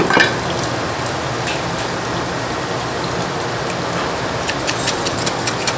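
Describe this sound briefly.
Cleaver chopping into a split suckling pig carcass on a wooden chopping board, over steady background noise. A few scattered sharp knocks come first.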